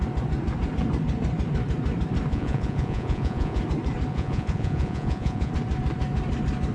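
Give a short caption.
Miniature railway locomotive running along the track, heard from on board at the front of the engine: a rapid, even throbbing with a steady high whine over it.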